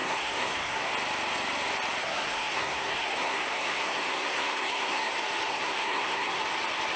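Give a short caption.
Portable band sawmill running steadily, its small gasoline engine and band blade making a constant even drone with a high hiss as the head travels along the log.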